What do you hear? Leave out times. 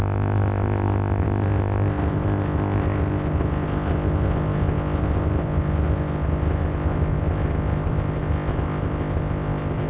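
Jabiru light aircraft's piston engine and propeller running loud and steady, heard from inside the cockpit during the takeoff run and initial climb.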